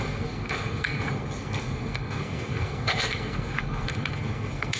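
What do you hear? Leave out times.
Hard plastic parts of a remote-control shark toy clicking and rattling as they are handled and snapped back together, in scattered sharp clicks, a few louder than the rest. A steady low hum runs underneath.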